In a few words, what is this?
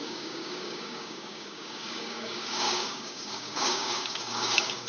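handling noise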